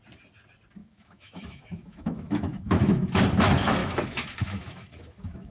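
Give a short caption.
A horse's hooves scrambling and knocking on a wooden truck bed.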